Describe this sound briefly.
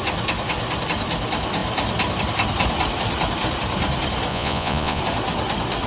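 Fishing boat's engine running steadily, with an even, rapid chug.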